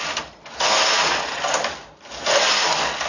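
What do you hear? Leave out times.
Studio 860 mid-gauge knitting machine's carriage pushed back and forth across the needle bed, knitting rows.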